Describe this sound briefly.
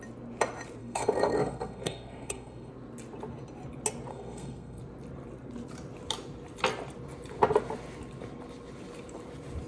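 Close-miked eating of a taco: a bite and chewing, with scattered sharp clicks and light clatter of plastic food containers and dishes on the table, over a faint steady hum.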